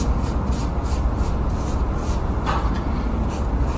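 Pastry brush painting roux onto thin rolled-out dough, making faint soft swishes at about three strokes a second, with one slightly fuller stroke near the end.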